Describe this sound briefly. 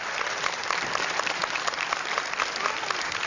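Large audience applauding a piano performance.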